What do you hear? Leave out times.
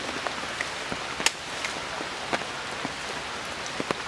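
Steady rain falling on puddled water and wet mud, a dense patter of drops.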